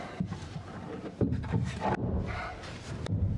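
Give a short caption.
Wooden stair tread being set down on a freshly glued step and pushed and slid into place by hand: scraping and rubbing with scattered knocks.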